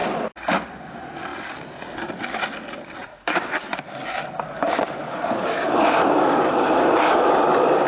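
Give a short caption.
Skateboard wheels rolling on concrete, with the board sliding along a concrete ledge and a metal rail.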